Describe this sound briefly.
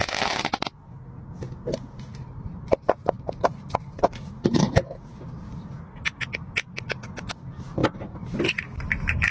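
Fingers popping the bubbles of silicone pop-it fidget toys: scattered, irregular pops.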